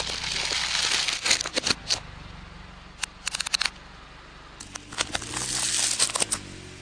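Disposable plastic lighters cracking and snapping under a slowly rolling car tyre: a series of sharp cracks, some in quick clusters, over the car's low steady rumble.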